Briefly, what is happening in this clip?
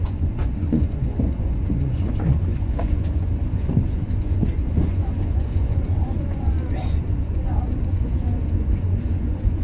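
The ferry's engines running at idle alongside the pier, a steady low rumble, with faint passenger voices now and then.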